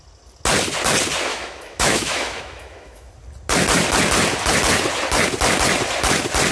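Gunshots echoing across the range: a single shot about half a second in, another just over a second later, then a fast string of about a dozen shots and one more near the end.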